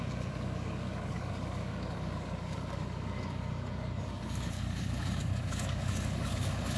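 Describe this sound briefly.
Fendt 209P tractor's diesel engine running steadily under load while pulling a belt merger through cut ryegrass.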